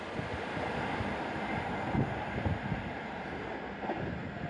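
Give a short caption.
A passing train's locomotive horn sounds one long steady blast.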